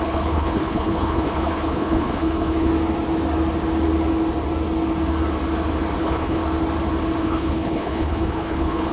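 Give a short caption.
Steady drone of work-site machinery: a constant hum with a pulsing low rumble that does not change throughout.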